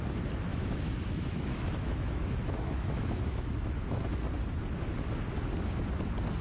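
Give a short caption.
Heavy wind buffeting a camera microphone on a moving car: a loud, steady rushing noise, heaviest in the low end.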